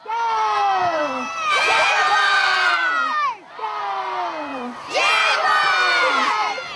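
A group of children shouting together, loud, in about five long cries one after another, each falling in pitch.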